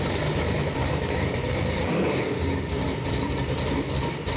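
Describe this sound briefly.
Ford 418 Windsor stroker small-block V8 with a four-barrel carburettor, run on an engine test stand.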